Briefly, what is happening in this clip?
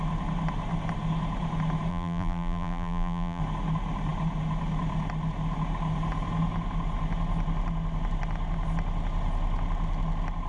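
Piston engine and propeller of a single-engine light airplane, heard inside the cabin as a steady, loud drone during the low approach to landing.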